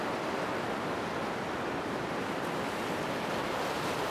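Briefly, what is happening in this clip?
Steady rush of ocean surf breaking on a sandy shore.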